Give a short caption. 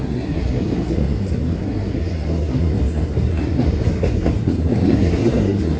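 A BNSF double-stack intermodal freight train's well cars rolling past, a steady rumble and clatter of wheels on the rails.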